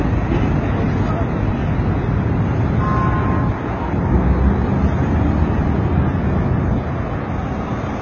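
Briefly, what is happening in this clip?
Steady low rumble of city road traffic.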